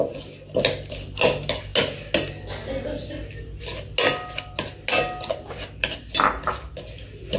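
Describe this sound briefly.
Metal spoon stirring crushed Oreo cookie crumbs in a glass bowl, scraping and clinking against the glass in irregular sharp knocks.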